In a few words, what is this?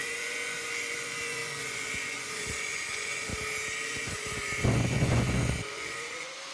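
angle grinder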